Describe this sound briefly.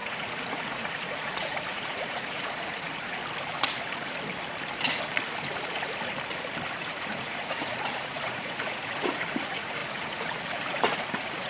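Shallow, clear stream running over stones in a steady rush, with a few sharp clicks here and there.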